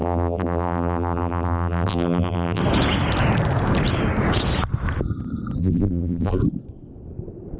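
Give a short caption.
Sea water sloshing and splashing against an action camera on a bodyboard.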